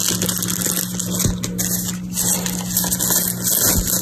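Rustling and crinkling of a small drawstring pouch and packaging being handled as a trimmer's charging dock is taken out of it, with a louder rustle near the end. A faint steady hum runs underneath.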